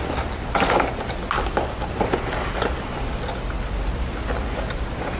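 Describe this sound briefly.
Small leather drawstring pouch being handled: faint rustling of the leather and drawstring laces, with scattered light clicks.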